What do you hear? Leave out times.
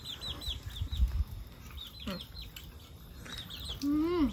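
Chickens clucking.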